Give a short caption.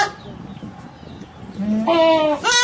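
Young goats bleating over and over, about nine quavering bleats coming irregularly, a few of them long and drawn out.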